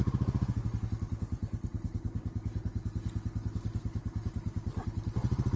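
Small single-cylinder ATV engine running at idle with a fast, even putter, swelling louder for a moment shortly before the end.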